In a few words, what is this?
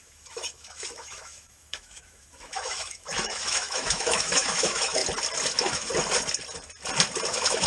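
water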